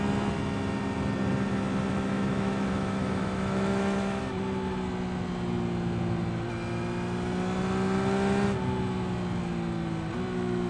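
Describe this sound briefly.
2021 Yamaha MT-09's 890 cc CP3 inline-three engine under riding load.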